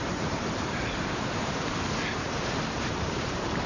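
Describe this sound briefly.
Whitewater of a river rapid rushing steadily, a loud, even roar of water.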